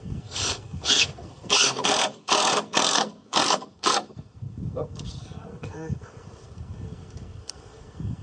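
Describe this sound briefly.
Cordless drill-driver running in short bursts, driving small screws into thin plywood bottom boards.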